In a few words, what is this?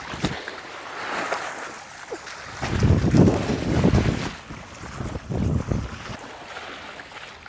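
waves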